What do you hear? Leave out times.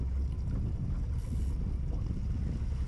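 Wind buffeting the microphone on an open boat at sea: a steady low rumble.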